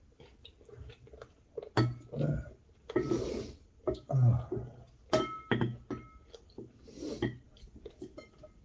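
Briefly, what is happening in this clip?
People eating with chopsticks from ceramic bowls: chewing, and many light clicks of chopsticks against the bowls.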